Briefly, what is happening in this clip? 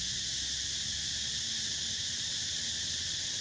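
Steady, dense high-pitched chorus of insects buzzing in the trees.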